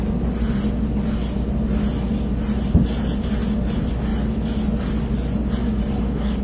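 Felt-tip markers scribbling on paper: faint, quick back-and-forth scratching strokes as two markers colour in a shape, with one small knock about two and a half seconds in.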